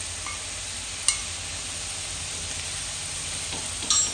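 Chopped onion and green chilli frying in oil in a metal kadhai, a steady low sizzle. A single light click comes about a second in, and a steel spatula clatters and scrapes against the pan near the end.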